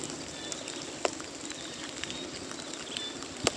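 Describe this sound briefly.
Light rain falling outdoors: a faint, steady hiss with scattered high chirps and a few sharp ticks.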